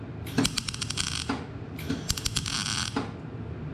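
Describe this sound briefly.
MIG welding torch arc crackling steadily on an exhaust pipe joint.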